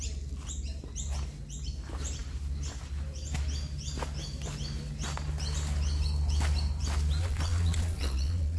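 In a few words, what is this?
bird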